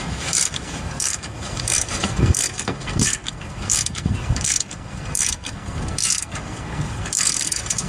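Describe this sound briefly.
Ratchet wrench clicking in short, uneven runs as it turns the forcing screw of a harmonic balancer puller.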